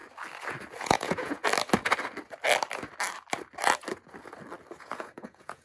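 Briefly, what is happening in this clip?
Hands squeezing a filled rubber balloon and pressing it into a tray of slime: dense crackling, popping and squishing.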